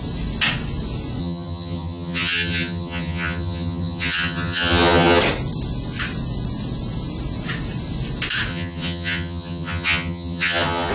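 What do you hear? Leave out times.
Hand-held propane torch on a blue cylinder.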